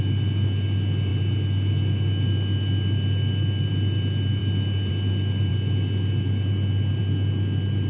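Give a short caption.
Steady engine drone inside an airliner cabin in flight: a strong, even low hum with a rushing noise and faint, steady high-pitched whines over it.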